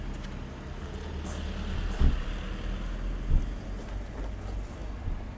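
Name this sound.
car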